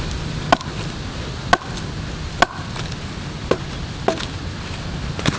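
Large curved knife chopping into whole palmyra palm fruits: a series of sharp, short chops, roughly one a second and unevenly spaced.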